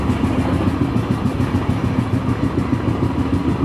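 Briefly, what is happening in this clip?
Steady rumble of a moving vehicle heard from on board, with a fast, even flutter in its loudness.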